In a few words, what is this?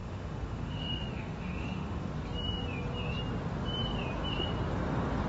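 animal call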